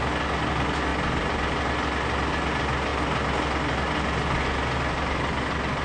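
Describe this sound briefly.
Large flatbed truck's engine idling steadily.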